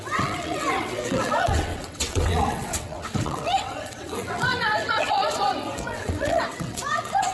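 Children shouting and calling to each other while playing football, several voices overlapping, with a couple of loud thumps about one and a half seconds in.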